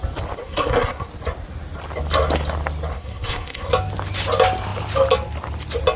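Footsteps crunching on gravel and dry leaves at a walking pace, about two steps a second, over a low rumble.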